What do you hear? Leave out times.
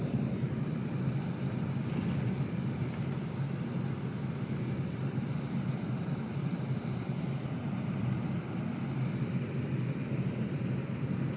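Volvo B11RLET double-deck coach on the move, its diesel engine and road noise heard from inside the upper deck as a steady, even drone.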